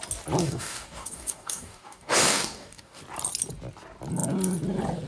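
Two dogs play-fighting, with low growls and a loud breathy huff about two seconds in.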